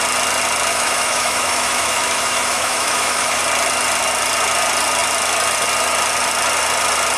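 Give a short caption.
A steady, unchanging mechanical drone with a constant hum and hiss, no rises, falls or breaks.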